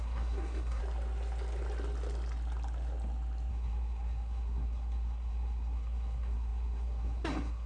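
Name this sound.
pouring water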